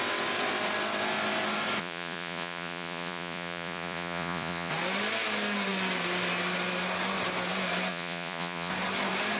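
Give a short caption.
In-car sound of an Alfa Romeo 155 racing car's engine under hard load.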